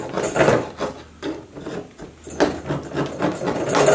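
Hive tool scraping old wax and propolis off the bottom bar of a wooden hive frame, metal on wood, in several separate strokes with a short pause in the middle, the last stroke the loudest.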